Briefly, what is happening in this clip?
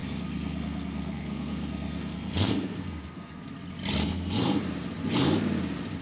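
1929 Ford Model A hot rod truck's engine running.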